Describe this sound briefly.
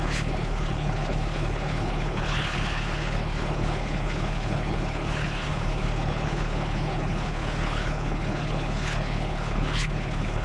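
Wood-Mizer LT40 Wide hydraulic portable sawmill's engine running steadily.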